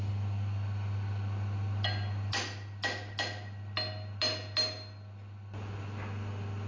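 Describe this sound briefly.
A steady low electric hum.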